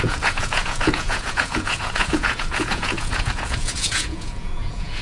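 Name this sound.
pepper grinder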